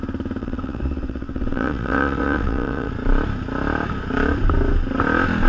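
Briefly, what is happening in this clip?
Enduro motorcycle being ridden over rough trail, its engine pitch rising and falling again and again as the throttle opens and closes.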